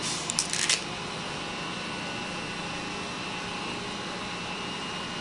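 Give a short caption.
Steady electric fan hum with a few fixed whining tones, with a handful of short clicks and taps from handling a plastic build tray and printed part.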